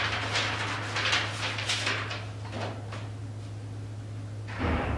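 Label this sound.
pencil writing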